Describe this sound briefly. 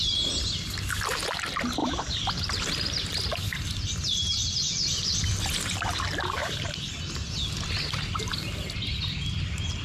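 Songbirds singing repeated short trilled phrases over quiet water sounds around a drifting kayak.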